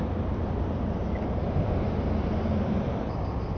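Steady motorway traffic noise from heavy trucks and cars, with a low engine hum underneath.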